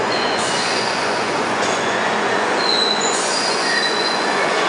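London Underground 1973 stock Piccadilly line train running into the platform and slowing, a steady loud rumble of wheels on rail. Its wheels squeal in thin high tones through the second half.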